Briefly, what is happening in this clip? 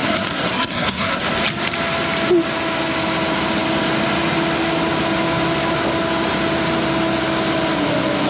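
Hyundai HX210AL excavator engine running steadily.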